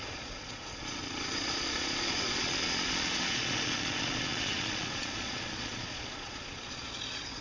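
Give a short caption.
Suzuki LT-Z400 quad's single-cylinder four-stroke engine revving up and down as it is ridden, over a steady hiss, with three sharp knocks along the way.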